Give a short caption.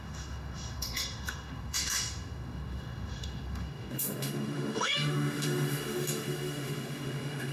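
Metal spoon clinking and scraping on a plate a few times.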